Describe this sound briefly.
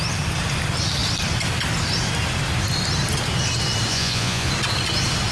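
Outdoor forest ambience: a steady low rumble with scattered short, high chirps and a few sharp clicks.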